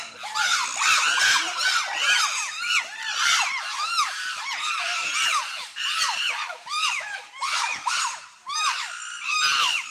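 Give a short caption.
A group of chimpanzees screaming.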